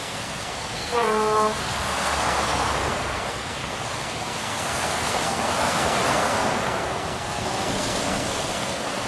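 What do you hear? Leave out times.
Motorway traffic on a wet road: a steady hiss of tyres on standing water, swelling as lorries and cars pass.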